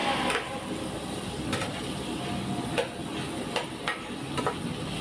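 Shrimp stir-frying in oil in a nonstick frying pan: a steady sizzle, with the spatula scraping the pan and knocking against it several times.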